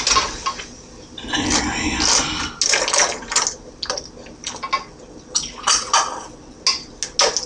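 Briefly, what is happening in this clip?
A duct-taped grease baster sucking grease out of a cast iron skillet and squirting it into a cup, with repeated clinks and taps as the baster knocks against the pan and the cup.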